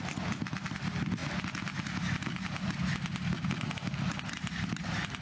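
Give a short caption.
Rapid, nearly unbroken gunfire from World War II machine guns and rifles firing blanks, over the steady running of tank and vehicle engines.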